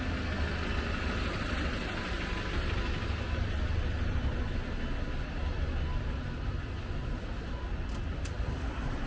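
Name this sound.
bus traffic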